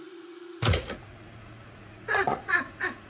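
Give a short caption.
Electric food processor motor running steadily while it blends a dry flour mix.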